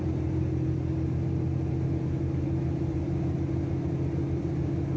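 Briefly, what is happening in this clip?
Rear-mounted Cummins ISBe six-cylinder diesel of a Materfer city bus heard from inside the passenger cabin while driving, its note rising and falling several times as the bus speeds up and eases off through the gears of its automatic gearbox.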